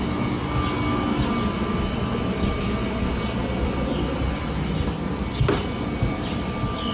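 Outdoor ambience: a steady low rumble of distant noise, with a few faint bird chirps near the end and a single knock about five and a half seconds in.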